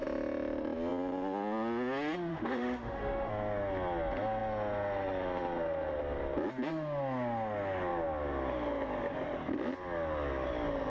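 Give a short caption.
Yamaha YZ85's two-stroke single-cylinder engine revving as the dirt bike is ridden, its pitch climbing and dropping several times as the throttle is opened and eased off.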